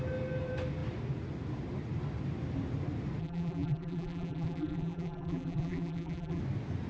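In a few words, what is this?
train door chime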